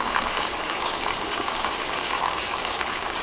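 Rainwater from a barrel running by gravity through a perforated white PVC watering pipe and spilling from its holes onto potting soil in a row of pots: a steady hiss.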